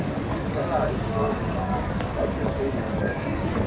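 People talking indistinctly over steady outdoor background noise.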